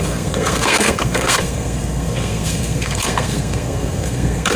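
Carded Hot Wheels die-cast cars in plastic blister packs being shuffled on a store shelf by hand: a rustling, clattering cluster about a second in, then two single sharp clicks later on, over a low steady hum.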